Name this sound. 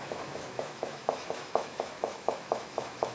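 pastel crayon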